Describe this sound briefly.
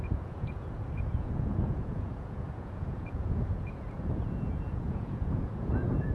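Wind rumbling and buffeting on the microphone in an open field.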